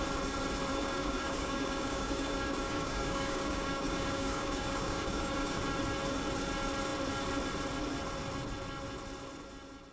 Březno, Czech Republic - Nástup mine - Hum of a shut down excavator
Although this excavator was not operating it still hums in readiness. when working this machine is removing the top soil to expose the coal seam many meters below the surface.
23 August 2012, 11:08